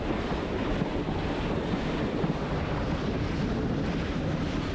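Loud, steady rumble of a moving train, with wind buffeting the microphone.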